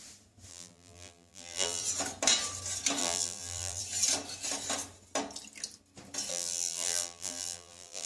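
Steel spoon scraping and clinking around the bottom and sides of a stainless steel pot as milk and rice paste are stirred, in repeated irregular strokes. The mixture for firni is being heated and kept moving so it does not catch on the bottom.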